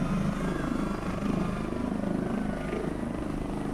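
Helicopter running on the ground with its rotor turning, a steady rapid rotor chop over engine noise.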